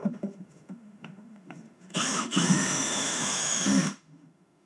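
A few light knocks as a Tapcon screw is set in a plastic toilet flange, then a cordless drill drives it into the concrete floor beneath: a short burst, a brief stop, and a longer run of about a second and a half with a motor whine that rises, holds steady, and cuts off.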